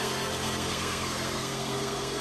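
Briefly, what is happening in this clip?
Toyota 2AZ-FE 2.4-litre four-cylinder engine idling steadily.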